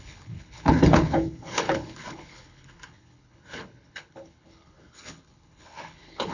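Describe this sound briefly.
A battery being set into a tractor's metal battery box.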